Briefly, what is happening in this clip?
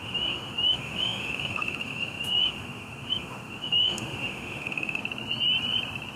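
Night chorus of frogs: a dense, continuous run of short, high-pitched calls, all at about the same pitch.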